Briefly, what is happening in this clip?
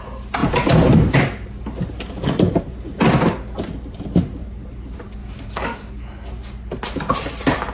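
Clatter of someone off to the side fetching and handling an extension cord.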